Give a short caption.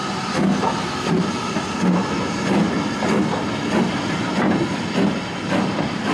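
BR Standard class 4MT tank locomotive No. 80104 working a goods train past.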